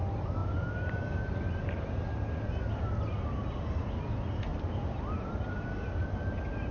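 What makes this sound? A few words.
siren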